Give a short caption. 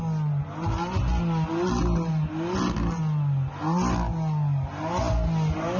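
BMW M4's twin-turbo inline-six, on a stage 1 tune with a catless downpipe, being blipped over and over while stationary. Each rev rises sharply and falls back, with crackles from the exhaust.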